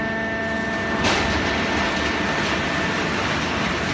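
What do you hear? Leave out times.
Fully automatic horizontal hydraulic cardboard baler running with a steady mechanical whine.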